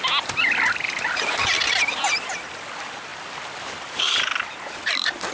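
Several short, high, wavering vocal calls in separate bursts: a cluster at the start, another about one and a half seconds in, and two more near the end, with a quieter gap between.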